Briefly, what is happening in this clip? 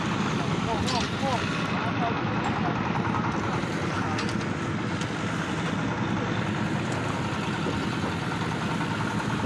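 Fishing boat engine running steadily at an even pitch.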